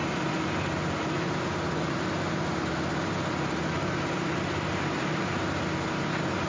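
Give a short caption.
Coal washing plant machinery running steadily: the vibrating screens, drive motors and conveyors make a loud, continuous mechanical hum and rumble with a few steady drone tones.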